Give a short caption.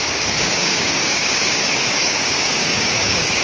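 Steady rushing of a large waterfall cascading down a tall rock face, an even, unbroken wash of falling water.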